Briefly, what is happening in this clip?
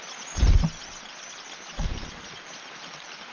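Shrike nestlings begging at the nest with a rapid run of high, thin cheeps, over a steady background hiss.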